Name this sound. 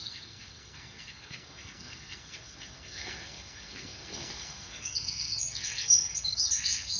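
songbird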